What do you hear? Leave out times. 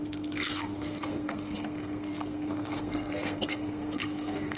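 Close-up crunchy biting and chewing of breaded fried fish sticks, with scattered crisp crackles of the crust. A faint steady hum runs underneath.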